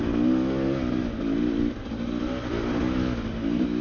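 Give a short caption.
Dirt bike engine running under the rider's throttle on rough single-track, its revs rising and falling constantly.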